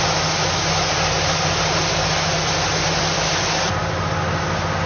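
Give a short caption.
A sports cruiser's engine running steadily while underway, a constant drone under a rush of water and wind.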